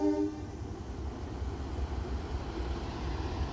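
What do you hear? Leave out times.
Diesel locomotive 958 and steam locomotive 621 running over a steel rail bridge, the train noise growing louder as they approach.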